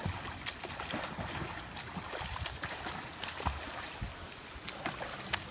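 Water splashing from a child swimming freestyle in a pool: irregular light splashes from the arm strokes and kicks.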